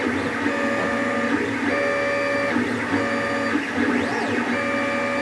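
FDM 3D printer printing a part: its stepper motors whine in pitched tones that start, stop and change every half second to a second as the print head moves, over the steady whir of the cooling fans.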